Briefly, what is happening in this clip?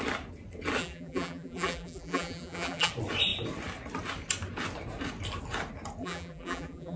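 Close-up eating sounds of a person chewing a mouthful of rice, dal and chhoila eaten by hand: many irregular wet smacks and clicks of the mouth.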